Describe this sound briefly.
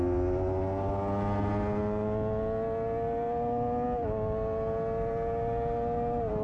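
Sport motorcycles lapping a race circuit, heard from trackside, their engines rising and falling through gear changes.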